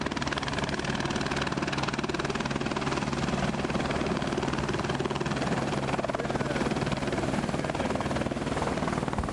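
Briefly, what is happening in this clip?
Light helicopter hovering low and setting down on a helipad: steady rapid main-rotor chop over a constant engine hum.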